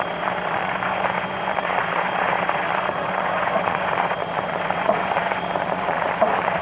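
Steady static-like hiss with a low, even hum underneath and no beat.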